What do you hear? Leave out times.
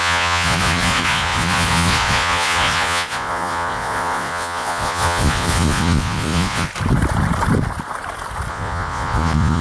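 A dense crowd of catfish thrashing in shallow water, crowding in to feed: continuous splashing and churning, with occasional low rumbles.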